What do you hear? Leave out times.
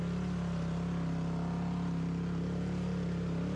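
Can-Am Outlander 800's V-twin engine revving hard under load through a mud hole.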